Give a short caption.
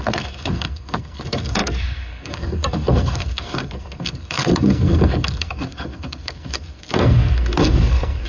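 Pry bar and scraper scraping and knocking against plywood roof decking as black roofing membrane is pried up and torn off: a run of irregular scrapes, thunks and clinks.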